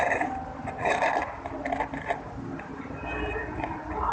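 A thin utensil stirring glue and water in a small steel bowl, scraping and clicking against the metal. It comes in two short bursts, one at the start and one about a second in, then goes quieter.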